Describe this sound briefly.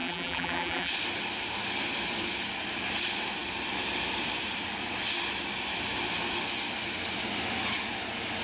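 Plasser & Theurer 09-3X tamping machine (Strukton CSM 3) working along the track.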